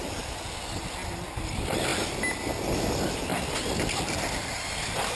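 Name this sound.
RC car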